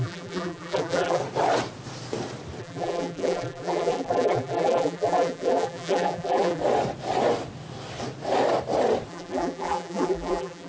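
Pencil sketching on a large sheet of watercolour paper: faint runs of short scratchy strokes, about two or three a second, with brief pauses between the runs.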